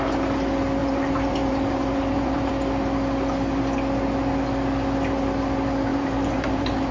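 Reef aquarium running: water trickling and splashing under a steady low pump hum, with a brief louder noise right at the start.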